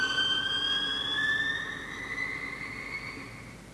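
Solo violin holding one faint, high bowed note that slides slowly upward in pitch and fades away near the end: the dying last note of the piece.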